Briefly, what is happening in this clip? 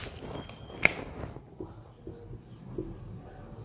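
Marker pen writing on a whiteboard: faint strokes.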